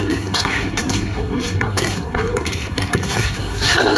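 A few sharp knocks of a tennis ball being bounced and struck on a clay court, under indistinct voices talking in the background.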